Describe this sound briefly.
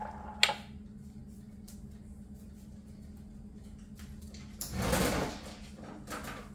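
Kitchen handling noises: scattered clicks and knocks.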